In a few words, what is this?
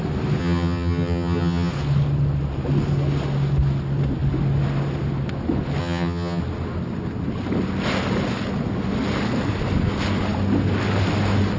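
wind and boat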